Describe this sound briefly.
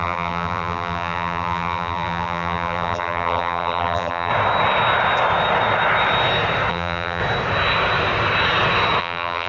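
Delta Air Lines Airbus A330 jet on final approach to land.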